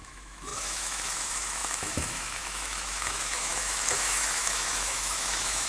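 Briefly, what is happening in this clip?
Marinated chicken pieces sizzling as they fry in a nonstick pan, with a silicone spatula stirring, while the marinade's liquid cooks off.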